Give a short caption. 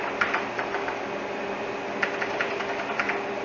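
Rapid, irregular light clicks over a steady hum with a held low tone.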